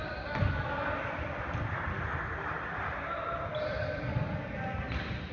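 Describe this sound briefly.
Basketball being bounced on a hardwood gym floor during play, repeated sharp thuds echoing in a large hall.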